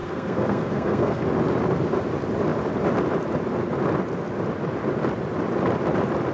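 Piper PA-28-181 Archer II's four-cylinder Lycoming engine and propeller at climb power, heard as a steady rumbling drone as the plane climbs away into the distance.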